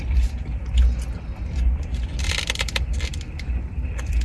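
Steady low hum inside a car cabin, with light crinkling and clicking of paper food wrappers and containers being handled, and a short rustle about two and a half seconds in.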